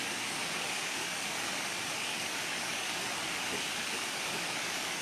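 Tall waterfall dropping down a rock face into a plunge pool: a steady, even rush of falling water.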